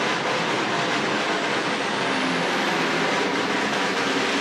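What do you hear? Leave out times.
Scania pulling truck's diesel engine running flat out while dragging the weight-transfer sled, its pitch slowly sinking as the load builds.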